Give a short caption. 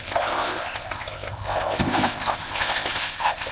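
Muddy water sloshing and splashing as hands and legs move through a shallow pool, in irregular swishes, some louder than others.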